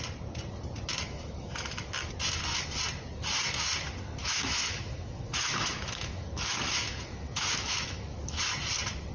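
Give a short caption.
Trampoline's coil springs and jumping mat creaking with each bounce.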